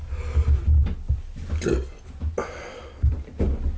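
Low thumps and bumps on a wooden tabletop, picked up through a microphone standing on the table while pastry pieces are handled, with a couple of short breathy mouth noises about one and a half seconds in.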